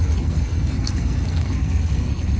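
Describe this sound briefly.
Wind buffeting a handheld camera's microphone: a loud, steady, fluttering low rumble.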